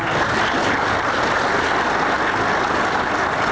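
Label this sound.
audience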